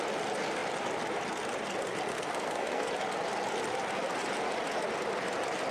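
A 1-inch-scale live-steam 0-4-0 switcher locomotive running at speed, heard from the riding car just behind it: a steady, loud noise of the engine working and the wheels running on the track, with no pauses.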